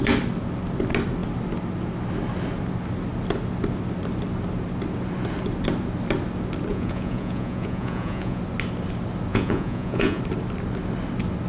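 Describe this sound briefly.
Hex screwdriver turning and tightening small machine screws into a metal planetary gearbox: scattered light clicks and taps of the steel tool against the screw heads and aluminium housing, in small clusters, over a faint steady hum.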